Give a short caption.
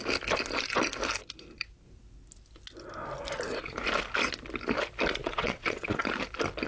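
Close-miked eating sounds: noodles sucked in.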